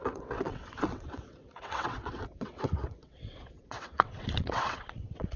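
Irregular crunching and scraping of boots and a metal detector's coil on dry, loose dirt and gravel, with a brief sharper knock about three and a half seconds in.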